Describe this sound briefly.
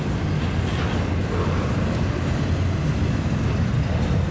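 Double-stack intermodal freight train's container well cars rolling past: a loud, steady rumble of steel wheels on the rails, with occasional clacks.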